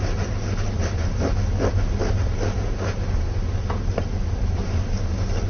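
Long knife sawing through a crusty panini roll on a wooden cutting board: repeated short scratching strokes, over a steady low hum.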